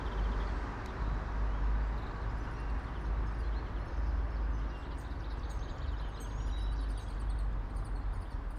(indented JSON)
{
  "title": "all the mornings of the ... - apr 7 2013 sun",
  "date": "2013-04-07 09:17:00",
  "latitude": "46.56",
  "longitude": "15.65",
  "altitude": "285",
  "timezone": "Europe/Ljubljana"
}